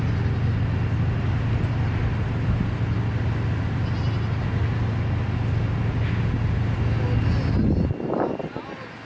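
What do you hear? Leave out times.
Steady outdoor background noise with a strong low rumble, indistinct distant voices and a few brief animal calls.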